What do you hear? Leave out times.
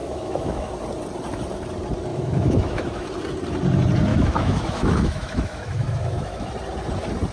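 A fishing boat's engine running with a steady hum.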